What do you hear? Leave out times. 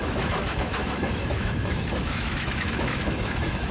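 Freight train tank wagons rolling past close by, their wheels clacking steadily over the rail joints, with a thin high steady ringing from the wheels running under the rumble.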